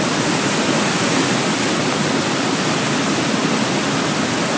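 Flash-flood runoff rushing down a shallow channel across a dry lakebed, a steady, even hiss of churning water.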